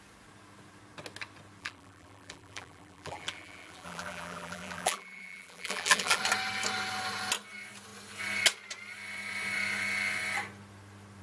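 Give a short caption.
Wurlitzer One More Time CD jukebox's disc-changer mechanism powering up: a few clicks.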